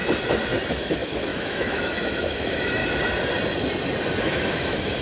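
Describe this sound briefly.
Freight cars, tank cars and covered hoppers, rolling steadily through a grade crossing: a continuous rumble with wheels clicking over the rail joints. Above it, the crossing's mechanical bell rings without a break.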